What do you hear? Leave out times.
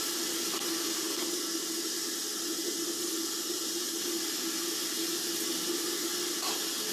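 A protein pancake sizzling softly in a frying pan, over a steady low hum.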